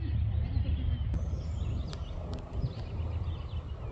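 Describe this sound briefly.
Outdoor ambience.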